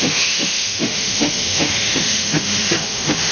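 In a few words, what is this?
steam locomotive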